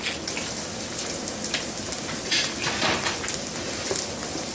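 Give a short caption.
Red king crab legs being picked apart by hand: scattered small cracks and clicks of shell over a steady background hiss.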